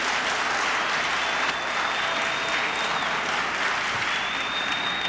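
Audience applauding, a steady, dense clapping that holds at an even level for several seconds.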